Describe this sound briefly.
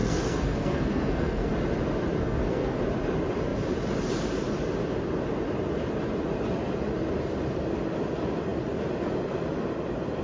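New York City Subway A train pulling out of the station, its steel wheels rumbling on the rails and fading away as it leaves.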